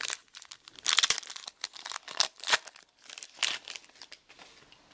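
Trading-card pack wrapper crinkling and tearing as it is pulled open by hand: a rapid run of irregular crackles that thins out over the last second.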